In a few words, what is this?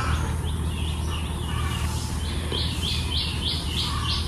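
bird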